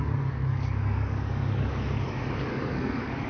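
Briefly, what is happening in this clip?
Street traffic: car engines running and cars driving past.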